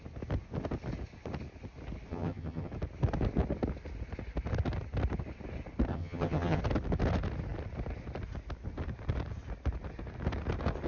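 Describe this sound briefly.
Hurricane-force wind gusting in uneven surges, with heavy rain and wind buffeting the microphone: the violent turbulence of the hurricane's core.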